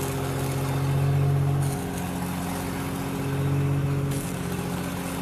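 Stick-welding arc crackling and sizzling as the rod burns on steel. It stops about one and a half seconds in and strikes up again near the end, over a steady low drone that shifts slightly in pitch.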